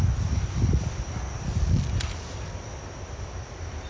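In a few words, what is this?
wind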